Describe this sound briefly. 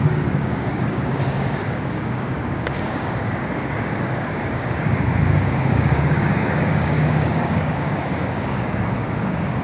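City street traffic.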